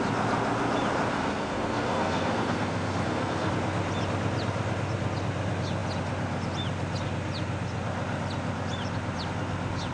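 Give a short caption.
Small diesel shunting locomotive's engine running at a steady low note as it moves slowly, with birds chirping repeatedly over it.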